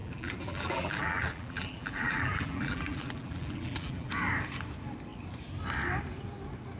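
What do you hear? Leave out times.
Hands cutting and tearing the corrugated-cardboard and plastic-film wrapping of a parcel with a blade: scattered scraping, crinkling and ripping sounds with occasional sharp clicks.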